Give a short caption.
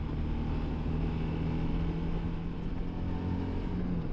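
Suzuki V-Strom DL650 XT's 645 cc V-twin engine running under way, its revs rising and falling over and over as the throttle opens and closes.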